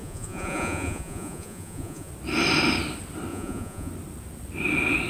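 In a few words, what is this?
breathing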